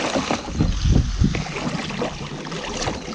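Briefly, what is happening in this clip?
Kayak paddle blades dipping and splashing in the water as the kayak sets off, with wind rumbling on the microphone. An air horn start signal cuts off just after it begins.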